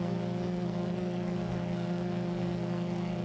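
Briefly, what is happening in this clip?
Small multirotor drone's electric motors and propellers humming at a steady, unchanging pitch, recorded by the camera on board, over a light hiss.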